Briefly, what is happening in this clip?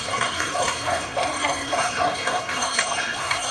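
Many people clapping outdoors, a dense irregular patter of claps with some ringing tones, such as bells or struck pans, mixed in.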